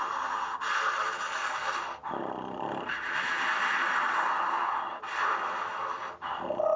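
Didgeridoo played experimentally as a loud, hissing breath drone, broken by four short dips. About six and a half seconds in, a steady pitched note with an overtone sounds over it.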